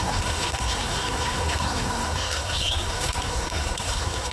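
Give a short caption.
Birds chirping in short swooping calls over a steady low rumble.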